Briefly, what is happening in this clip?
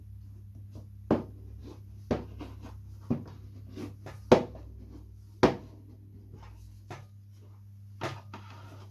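Covering iron being worked over the fabric covering of a balsa model glider fuselage to shrink it tight: about eight irregular sharp knocks and taps as the iron and model are handled, over a steady low hum.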